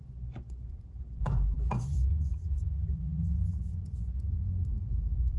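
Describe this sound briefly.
Desk-top crafting handling sounds: a glass dip pen and a glass ink bottle being handled, with scattered small clicks and taps, a short scratchy patch, and low bumps against the desk.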